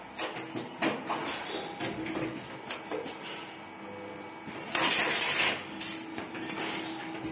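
2D CNC wire bending machine working steel wire: its bending head and pneumatic clamps click and clunk repeatedly as the wire is fed and bent. A steady hum comes in about four seconds in, and a loud burst of hissing follows about a second later.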